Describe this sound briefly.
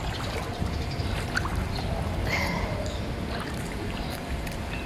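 Swimming-pool water splashing and lapping, over a steady low rumble, with small scattered clicks and faint distant high sounds.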